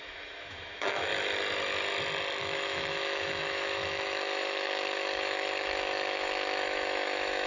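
AM radio tuned to the top of the AM band (about 2 MHz) hissing softly, then about a second in suddenly jumping to loud, steady static with a buzz of several steady tones: radiated electromagnetic interference from specialty lighting picked up by the radio.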